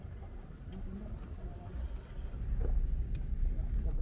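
Low, steady motor-vehicle rumble that grows louder about halfway through, as from a car moving on a rough track.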